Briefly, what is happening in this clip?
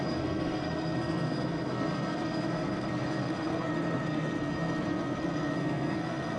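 Helicopter engine and rotor noise heard from inside the cabin: a steady drone with constant high whining tones.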